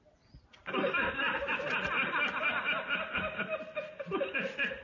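Laughter with quick, evenly repeating ha-ha pulses, starting about a second in after a near-silent moment.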